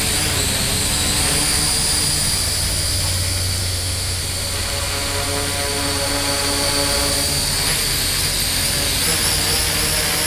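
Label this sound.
quadcopter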